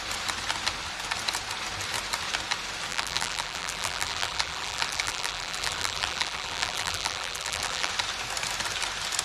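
HO scale Twilight Express passenger coaches rolling past on KATO Unitrack across a model truss bridge: a steady rush of rapid, irregular clicks from the wheels over the rail joints, with running hiss. It grows a little louder near the end.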